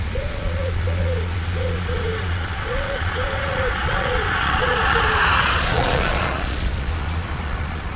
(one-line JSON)
{"title": "Via Rhôna, Vions, France - ça roule", "date": "2022-07-10 11:55:00", "description": "Au bord de la via rhôna, quelques insectes dans les talus, un loriot dans un bosquet, cigales en fond, quelques cyclistes de passage, sous l'ardent soleil et un léger vent de Nord.", "latitude": "45.83", "longitude": "5.80", "altitude": "236", "timezone": "Europe/Paris"}